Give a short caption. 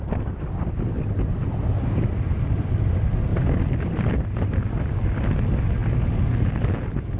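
Wind rushing over a helmet-mounted camera's microphone on a moving motorcycle, with the motorcycle's engine running underneath.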